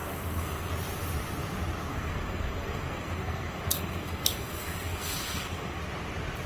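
Steam iron pressing cloth over a steady low mechanical hum. Two sharp clicks come about four and four and a half seconds in, then a brief hiss of steam near six seconds.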